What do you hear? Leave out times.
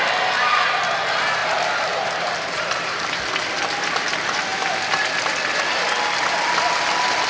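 Arena crowd at a badminton match: scattered spectators calling out.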